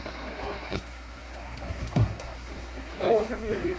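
Corn tortillas frying in butter in a cast iron skillet, a faint steady sizzle. A background child's voice comes in near the end, and there are a couple of light knocks.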